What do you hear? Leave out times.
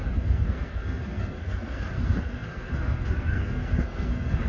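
Freight train cars rolling past: a steady rumble of steel wheels on the rails, heaviest in the low end.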